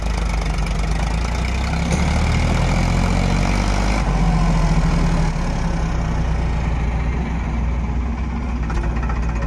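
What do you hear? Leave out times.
Powertrac Euro tractor's diesel engine running hard, pulling a loaded trailer through soft mud. Its engine speed rises and falls several times.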